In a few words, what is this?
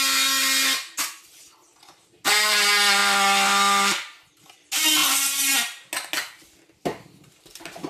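oscillating multi-tool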